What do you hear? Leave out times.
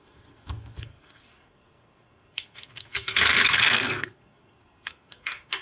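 Small metal magnet balls clicking and rattling against each other as they snap together and are pressed into place.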